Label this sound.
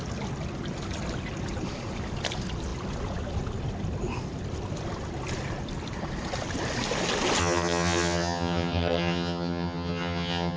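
water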